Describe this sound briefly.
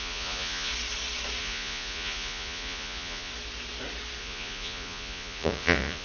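Flour-dredged hamburger steaks frying in a skillet with a steady sizzle.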